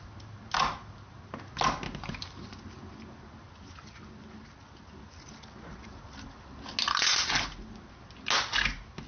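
Thick slime squeezed, poked and stretched by hand, popping and crackling as trapped air is pressed out: three sharp pops about a second apart at the start, a longer crackling burst about six and a half seconds in, and another pop shortly after.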